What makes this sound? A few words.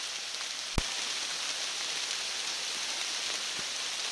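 rain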